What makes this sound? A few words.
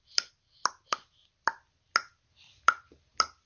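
clicks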